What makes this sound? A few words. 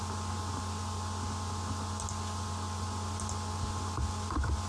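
keyboard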